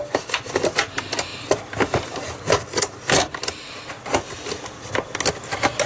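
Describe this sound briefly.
A removable non-stick grill plate being fitted by hand into the side clips of a George Foreman grill: a run of irregular plastic and metal clicks, knocks and rattles.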